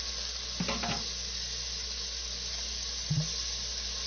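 Grated onion and garlic sizzling in hot oil in a stainless steel pot as chopped collard greens go in, a steady frying hiss. Two short knocks sound about one and three seconds in.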